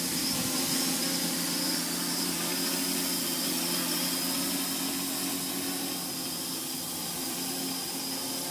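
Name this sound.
drone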